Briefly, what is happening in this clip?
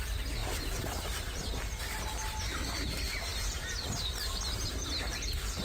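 Wild birds chirping faintly: short high chirps and quick falling notes.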